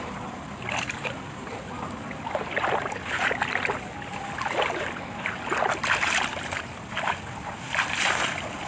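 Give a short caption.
Shallow muddy water splashing and sloshing in short, irregular bursts as hands grope through it.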